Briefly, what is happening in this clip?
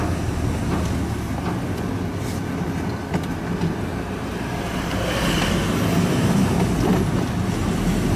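Vehicle engine and road noise heard from inside the cab while driving slowly.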